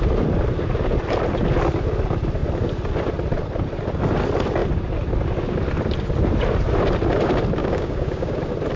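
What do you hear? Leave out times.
Wind rumbling on the microphone during an off-road scooter ride, with a few sharp knocks and rattles from bumps in the rough ground.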